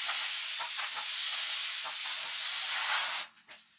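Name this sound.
spray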